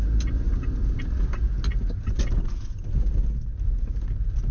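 Kei van driving: a steady low rumble of road and engine, with scattered light rattling clicks.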